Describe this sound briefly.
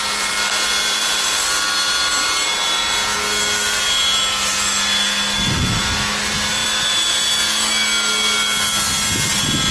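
Electric motor and propeller of a Multiplex Park Master 3D model plane whining steadily overhead in flight.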